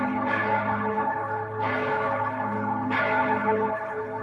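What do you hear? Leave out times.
Five church bells of the Archabbey of St. Ottilien (bells 2, 4, 5, 6 and 8, tuned a°, c♯', e', f♯', a') ringing together in a full peal.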